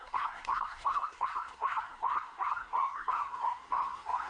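An animal calling in a fast, even series of short rising-and-falling calls, about three a second.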